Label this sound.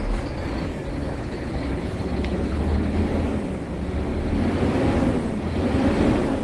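truck engine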